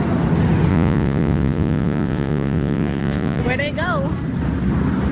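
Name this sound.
roller coaster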